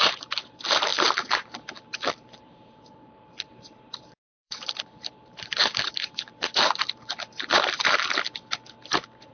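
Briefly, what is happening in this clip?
Crinkling and crunching of trading-card packaging being handled, in irregular bursts.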